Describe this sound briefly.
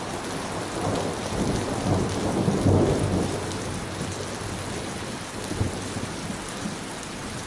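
Steady rain falling.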